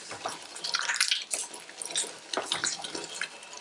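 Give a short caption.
Hand-cranked Tre Spade No. 22 meat grinder mincing a large chunk of raw meat: a continual run of irregular squishing and clicking as the auger forces the meat through the blade and plate.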